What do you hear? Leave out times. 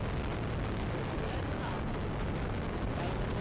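Motorcycle riding at speed on the highway: loud, steady wind rush on the microphone over the engine.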